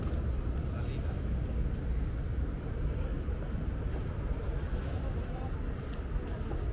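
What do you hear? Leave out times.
Steady low rumble of wind buffeting the microphone, with faint, indistinct chatter of people in the background.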